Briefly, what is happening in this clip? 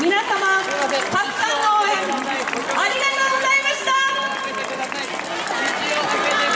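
Voices calling out and speaking over the hubbub of a street crowd.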